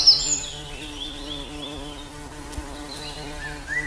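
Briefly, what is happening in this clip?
Many small birds chirping in quick, high, repeated notes and short rising calls over a steady low hum. The sound starts and cuts off abruptly.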